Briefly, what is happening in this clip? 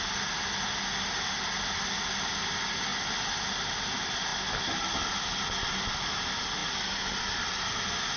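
Steady engine noise: the Airbus A350-900's Rolls-Royce Trent XWB jet engines idling together with the pushback tug's engine running.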